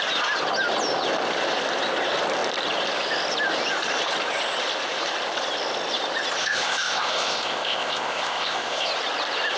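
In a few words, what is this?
birds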